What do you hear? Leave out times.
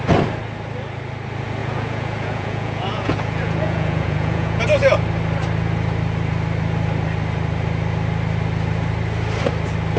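Turbocharged 2002 Hyundai Tiburon 2.0-litre four-cylinder running at a standstill. Its engine trouble is a spark plug wire that keeps coming off its plug.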